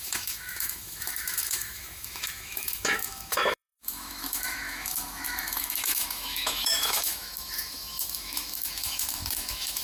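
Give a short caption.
Firewood crackling and popping in a wood-burning chulha, many sharp irregular clicks, as the fire burns under a pan of heating oil.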